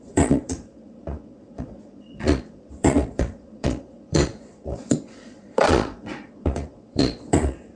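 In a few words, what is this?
plumbing fittings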